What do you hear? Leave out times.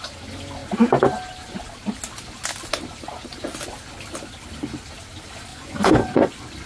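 Cleaver cutting up a whole boiled chicken on a round wooden chopping block: scattered knocks and clicks.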